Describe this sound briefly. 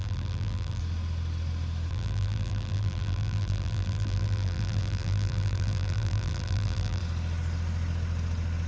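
Yanmar compact diesel tractor running steadily at constant speed while driving a rotary cutter (bush hog) through pasture grass. It grows gradually louder as it comes closer.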